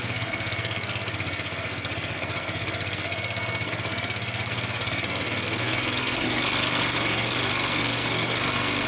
Sound effects > Other mechanisms, engines, machines
ohv gov over take1
Small OHV motor starting and holding varying RPMs. Not a very good take as it was raining outside and i had to run the thing in the garage. I'll retry outside later. Recorded with my phone.
shut-off, rev, starting, four-stroke, motor, stop, shutoff, run, lawnmower, fourstroke, idle, start, lawn-mower, rev-hold, machine, revving